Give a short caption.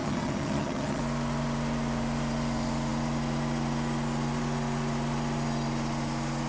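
Petrol engine of a Frontier OS27 bandsaw mill running loudly.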